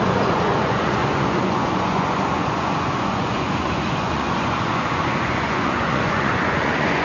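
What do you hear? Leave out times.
Steady road traffic noise, a continuous hum of passing cars with no single event standing out.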